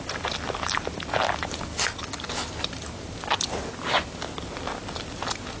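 A person chewing a mouthful of soft chocolate cake close to a clip-on microphone, with a few sharp, sticky mouth clicks spaced irregularly.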